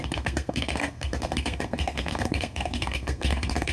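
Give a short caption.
Fast, continuous typing on a handwired mechanical keyboard: lubed Cherry MX Brown switches with Boba U4T stems in a 3D-printed plate, the whole board taped to cardboard, the keys clacking densely.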